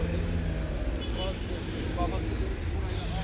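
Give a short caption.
Steady rumble of city road traffic.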